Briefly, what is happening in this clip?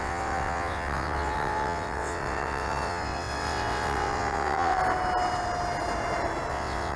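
An RC model airplane's motor and propeller whining in flight.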